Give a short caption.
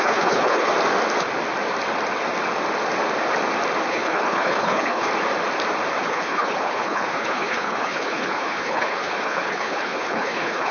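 Heavy rain pouring down steadily onto wet pavement and a station platform, a dense even hiss with faint scattered drop ticks.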